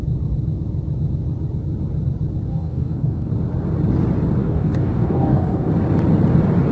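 Low, steady rumble of heavy truck engines on a ferry's enclosed vehicle deck, growing louder about halfway through.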